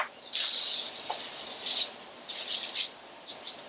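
A dry, bare tree branch being handled and carried, its twigs rustling, clicking and scraping in a few short crackly bursts.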